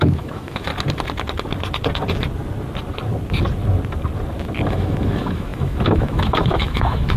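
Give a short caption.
Gloved hands disentangling a spiny lobster from a nylon gillnet close to the microphone.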